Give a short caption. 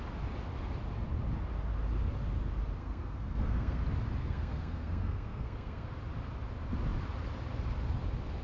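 Steady low rumble of wind buffeting an outdoor microphone, with a hiss above it that swells and eases slightly.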